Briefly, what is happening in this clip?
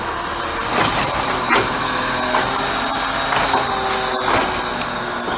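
CNG-powered Autocar ACX garbage truck with a Bridgeport Ranger automated side-loader body working close by: a steady mechanical hiss and whine with scattered clanks and knocks from the body.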